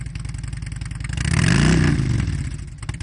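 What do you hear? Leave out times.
Harley-Davidson touring motorcycle's V-twin engine running through 3-inch Firebrand Rip-Rod slip-on mufflers.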